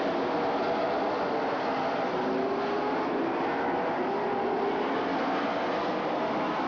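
A pack of late-model stock cars racing at speed, their V8 engines running together in a steady, dense drone, with engine pitch rising and falling as cars go by.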